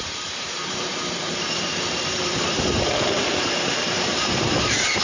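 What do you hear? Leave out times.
Metal lathe cutting a steel hex nut in its chuck: a steady machine hum under the scraping and screeching of the cutting tool on the steel. Several sharp metallic clanks come through at irregular moments.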